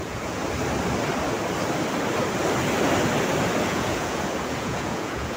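Small sea waves washing over rocks and a pebble shore, a steady wash that swells to a peak about halfway through and then eases off.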